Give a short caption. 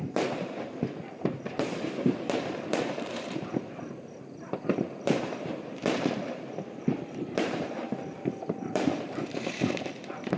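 Fireworks and firecrackers going off across a city.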